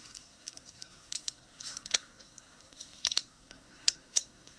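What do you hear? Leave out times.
Trading cards handled and slid into the plastic pockets of a binder page.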